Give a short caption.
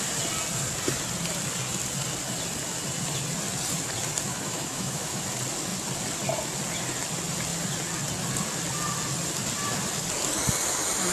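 Red spinach sizzling and steaming in a large aluminium kadai as it is stir-fried with a wooden spatula.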